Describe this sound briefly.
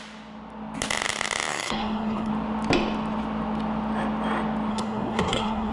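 Wire-feed (MIG) welder laying three short plug welds through holes in steel channel.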